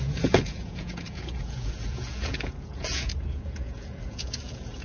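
Paper food boxes and wrappings rustling and crinkling as fried chicken is taken out, with a sharp knock about half a second in. Under it is a steady low hum in the car's cabin.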